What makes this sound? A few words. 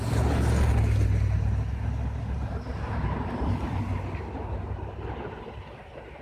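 horn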